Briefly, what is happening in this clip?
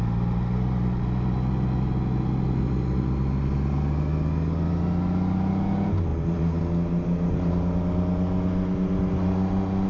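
Yamaha MT-09's three-cylinder engine heard from the rider's seat, pulling along the road.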